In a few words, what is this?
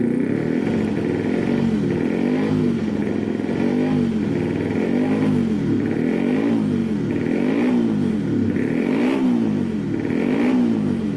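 motorcycle engine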